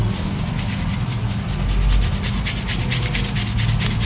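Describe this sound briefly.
Fingers scrubbing a shampoo-lathered scalp in a head massage.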